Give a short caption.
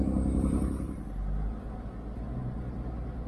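Straight-piped diesel engine of a Kenworth W900 semi truck pulling under power with a high turbo whistle.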